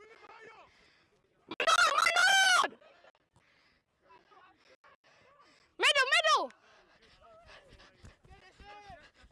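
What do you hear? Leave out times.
Loud shouts across a football pitch.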